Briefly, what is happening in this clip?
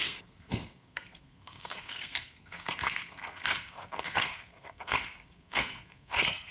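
Thick slime being pressed and squeezed by hand, giving irregular sticky crackles and clicks.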